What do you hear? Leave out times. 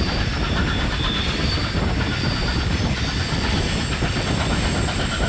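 Steam-hauled passenger train behind locomotive 3801 running along the line: a steady, loud rumble of carriage wheels on the rails with clickety-clack.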